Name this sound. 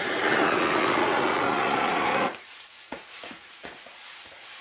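welding torch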